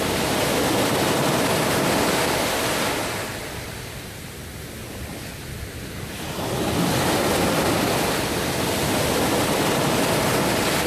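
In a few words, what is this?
ocean waves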